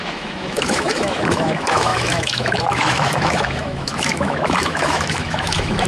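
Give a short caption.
Kayak paddle strokes in calm river water.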